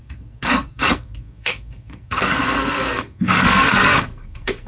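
Ryobi cordless drill driving screws in two runs of about a second each, after a few light clicks and knocks.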